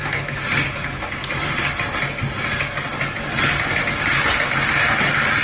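Hand-cranked pasta machine turning as a sheet of egg pasta dough is rolled thinner between its steel rollers: a rapid, fine clicking of the crank gears, louder from about halfway through.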